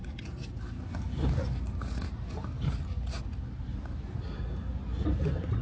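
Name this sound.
handling noise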